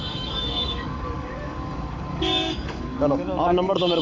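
Vehicle horns honking in traffic: one held honk in the first second and a short, louder honk just past the middle, over a low road rumble.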